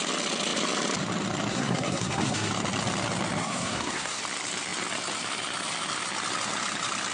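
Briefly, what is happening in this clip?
Top Fuel dragster's supercharged nitromethane V8 running steadily.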